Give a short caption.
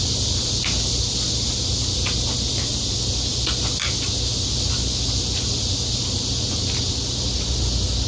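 Cooked shrimp shell being peeled by hand: sparse small cracks and clicks.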